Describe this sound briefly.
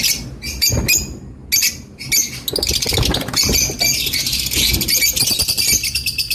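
Hawk-headed parrot (red-fan parrot) chicks calling.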